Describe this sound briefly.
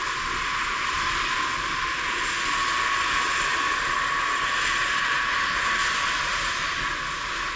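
Airbus A380-861's Engine Alliance GP7200 turbofans at taxi power.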